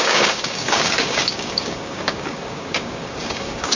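A Louis Vuitton Neverfull MM coated-canvas tote being handled and opened: rustling, loudest in the first second and a half, then a few light clicks.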